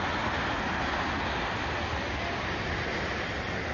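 Wind blowing across the microphone, a steady rushing noise with a fluttering low rumble.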